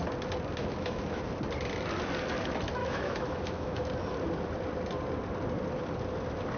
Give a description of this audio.
Boats pulling at their moorings, squeaking, creaking, and squealing.